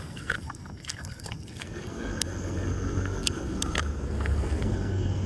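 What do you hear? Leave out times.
Light clicks and taps of a baitcasting rod and reel being handled.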